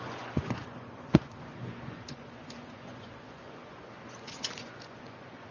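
Handling noise on a phone microphone: a rustle, a sharp knock about a second in, and a brief rattle of quick clicks about four and a half seconds in, over a steady low hum.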